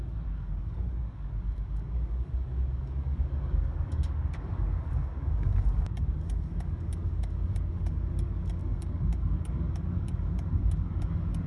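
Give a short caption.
Road noise inside a moving car's cabin: a steady low rumble of tyres and engine on a wet highway.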